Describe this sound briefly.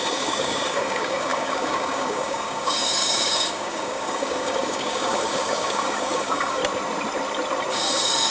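Scuba diver breathing through a regulator underwater.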